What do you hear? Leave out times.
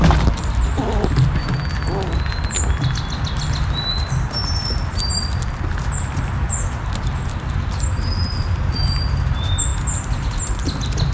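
Small songbirds chirping in short high notes again and again, over scattered clicks and crunches of a gray squirrel rummaging through peanuts and seed on a platform feeder.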